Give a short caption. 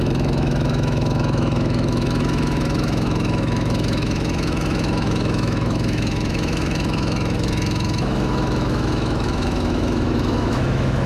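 Organic waste shredder's motor running steadily with a low hum, its pitch shifting slightly a few times.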